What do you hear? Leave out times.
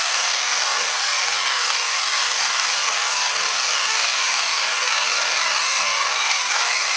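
Turbocharged diesel engine of an International farm tractor running hard under full load while pulling a weight-transfer sled.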